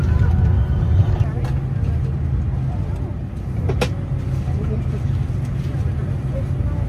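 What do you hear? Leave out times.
Steady low rumble heard from inside a vehicle.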